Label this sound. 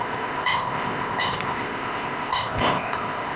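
squeaky toy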